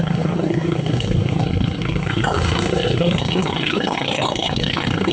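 A steady low engine hum, with irregular higher-pitched sounds over it that grow busier about halfway through.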